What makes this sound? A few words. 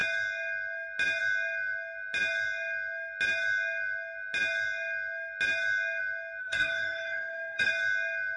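temple bell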